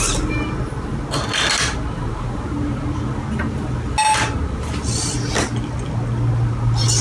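Servo motors of a desktop robotic arm whirring in short bursts as the arm moves, over a steady low hum, with a sharp clack about four seconds in.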